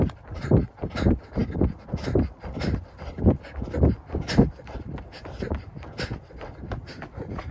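A runner's heavy breathing close to the microphone, in short puffs of about two a second.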